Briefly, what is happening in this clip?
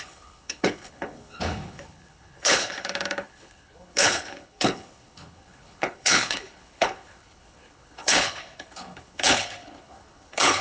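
A long steel bar driven down again and again between an old Firestone tractor tire's bead and its steel rim, breaking the bead loose to knock the tire off the rim.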